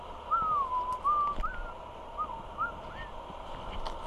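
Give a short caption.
A person whistling a short, wavering tune of a few gliding notes over a steady faint hum.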